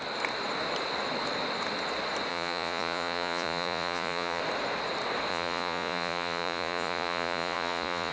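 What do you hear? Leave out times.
Night-time outdoor ambience: a steady high-pitched drone of night insects over a broad, even hiss.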